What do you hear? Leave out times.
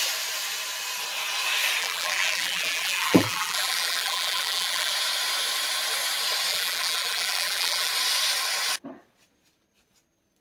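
Brass plumbing fittings clinking and clattering as they are handled.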